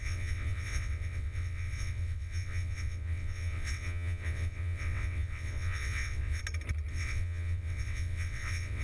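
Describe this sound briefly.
Steady rumble and hiss of a dryland dog-sled rig rolling over a dirt and gravel trail at about 23 km/h, with wind buffeting the rig-mounted microphone.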